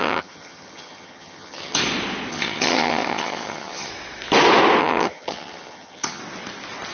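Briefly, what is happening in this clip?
Fast-pitch softballs smacking into a catcher's leather mitt, each sharp pop trailing off in a long echo around a gym hall. Four loud pops, with several lighter thuds in between.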